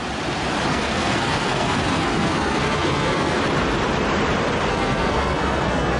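Steady rush of falling water from a waterfall, an even hiss and splash that grows a little louder just under a second in and then holds.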